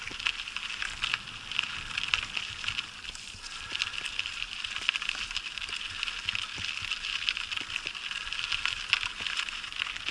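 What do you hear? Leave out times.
Bicycle tyres rolling over a fine gravel path, a steady crunch made up of many small rapid clicks.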